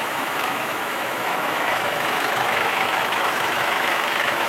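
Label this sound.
model train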